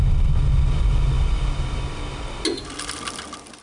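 A low steady drone of the show's title-card transition sound, with a brief whoosh about three quarters of the way through. It fades out to nothing near the end.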